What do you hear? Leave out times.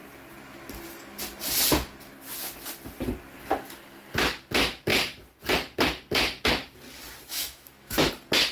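Hammer knocking flooring planks into place: sharp knocks in quick runs of four to six, with single knocks and pauses between, over a steady low hum.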